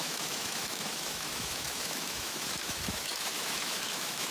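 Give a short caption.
Broken plates of thin sea ice shifting against one another, clinking and tinkling in a dense stream of small clicks.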